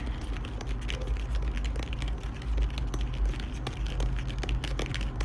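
Light, irregular clicking and crinkling of a Popin' Cookin' candy kit being handled: the small plastic tray, spoon and powder packets knocking and rustling, over a steady low hum.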